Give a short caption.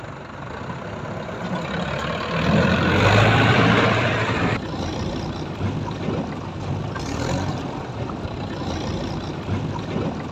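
Diesel engines of Mahindra Yuvo tractors running as they drive through shallow water, with water splashing around the wheels.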